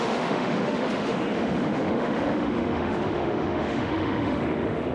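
Jet noise from a formation of Korean T-50B jet trainers flying past, a steady rush that slides lower in pitch as the formation passes.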